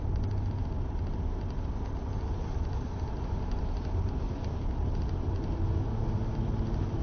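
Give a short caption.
Steady road and engine noise inside a car driving on a highway, loud and deep.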